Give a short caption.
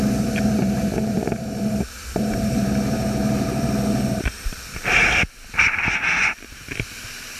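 Motorboat engine running under way, a steady droning hum over rushing water and wind on the microphone.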